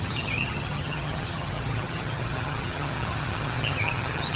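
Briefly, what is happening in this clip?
Outdoor ambience.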